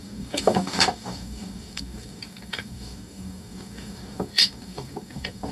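Small clicks and rustles of hands handling the opened surge suppressor's circuit board and its insulated wires, with a cluster of clicks about half a second in and one sharp click about four and a half seconds in.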